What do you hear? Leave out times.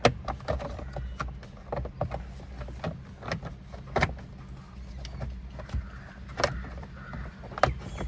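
Irregular sharp clicks and knocks of plastic steering-column cover panels being handled and snapped into place, over a steady low hum.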